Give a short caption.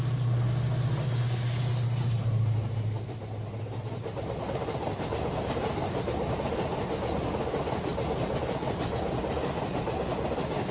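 WDP4D diesel-electric locomotive, with its EMD 16-cylinder two-stroke engine, passing close with a deep steady engine drone and a thin high whine.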